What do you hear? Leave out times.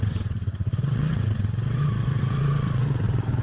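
An engine running steadily.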